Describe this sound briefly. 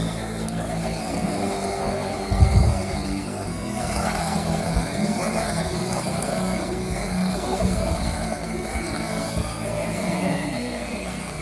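Radio-controlled Overmax X-Monster 3.0 monster truck driving and sliding on loose sand: its electric motor whirs steadily, with its tyres scrabbling through the sand.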